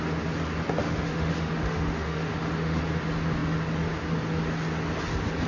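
A steady machine hum with an even hiss, unchanging throughout, with a few faint clicks over it.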